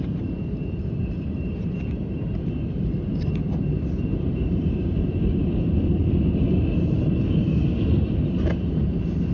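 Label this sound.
freight train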